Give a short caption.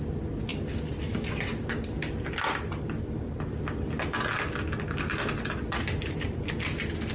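Small clicks and rustles of makeup brushes and their plastic packaging being handled and set down on a table.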